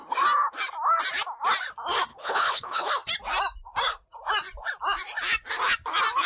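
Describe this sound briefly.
Black-crowned night herons calling: a dense, loud run of rapid croaking calls from several birds overlapping one another.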